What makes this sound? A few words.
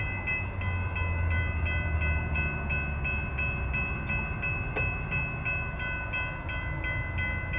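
crossing bell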